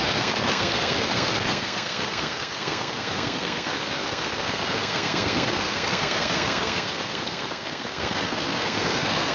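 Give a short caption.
Shopping-mall ambience heard through a phone's microphone as it is carried: a steady, shifting wash of noise, with one sharp knock late on.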